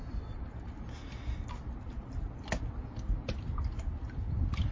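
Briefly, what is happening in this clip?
A drain plunger on rods being pushed and pulled in a manhole chamber full of standing sewage water, sloshing and splashing the water, with scattered clicks and knocks. The drain downstream is blocked, so the chamber has filled up.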